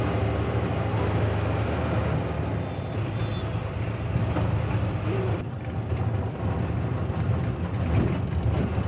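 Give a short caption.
Bus engine running steadily with road noise, heard from inside the moving bus: a constant low drone.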